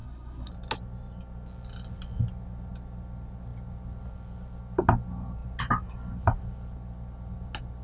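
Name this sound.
hum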